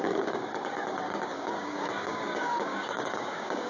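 Fireworks popping and crackling in a rapid, irregular string of sharp pops.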